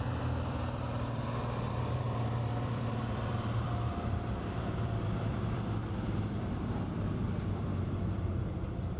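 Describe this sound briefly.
Massey Ferguson 3085 tractor's roughly 100-horsepower six-cylinder diesel engine running hard under full load as it pulls a weight-transfer sled. The engine drone stays steady throughout.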